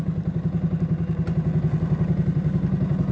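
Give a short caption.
Yamaha R15 V3's 155 cc single-cylinder engine idling steadily, warm after about an hour's riding.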